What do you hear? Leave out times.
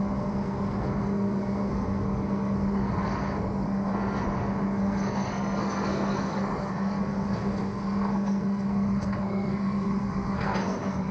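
Trawler's engine and deck machinery running with a steady low hum, mixed with the rush of the sea along the hull, while the trawl doors are handled at the gallows. A few sharp metallic clanks from the steel warps, chains and trawl door.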